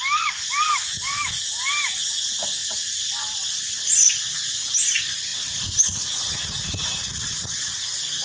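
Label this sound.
monkey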